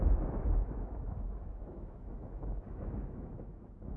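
Rolling thunder: a deep rumble, loudest in the first second, that slowly fades away.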